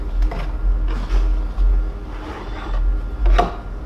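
A small plastic holder being opened and handled, with faint rustling and light taps, and one sharp click about three and a half seconds in.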